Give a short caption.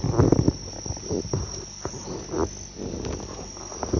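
Insects keep up a continuous high-pitched drone.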